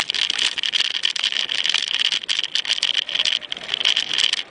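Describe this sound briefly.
A mountain bike being ridden over a rough dirt trail, heard through a camera mounted on the bike or rider: constant rattling and many sharp knocks over a steady high hiss.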